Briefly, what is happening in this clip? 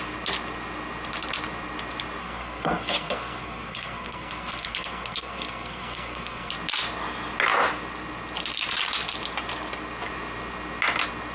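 Glass Frappuccino bottle being handled on a countertop and its twist cap unscrewed: a run of scattered clinks, knocks and short scrapes.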